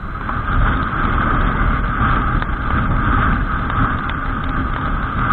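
Suzuki Address V125G scooter's steady riding noise on a wet road, picked up through an all-weather action camera's housing as a muffled hum that swells and eases a little, with a few faint ticks.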